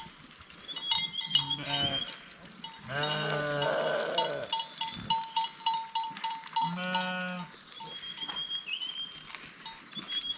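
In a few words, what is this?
sheep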